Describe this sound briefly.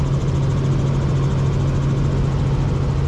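Helicopter cabin noise in flight: a steady low hum over a loud rushing noise.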